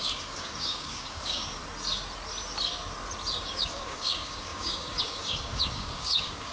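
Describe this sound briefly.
A Trenitalia Pop electric multiple unit approaching slowly.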